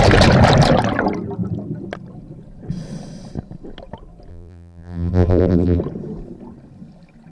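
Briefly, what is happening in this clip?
Scuba diver breathing through a regulator.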